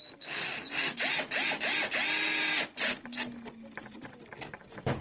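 Cordless drill driving a screw into a 3D-printed plastic part in several short trigger bursts and then one longer run, the motor's pitch rising and falling with each pull. The screw is cutting its own threads in an unthreaded hole. A single knock comes near the end.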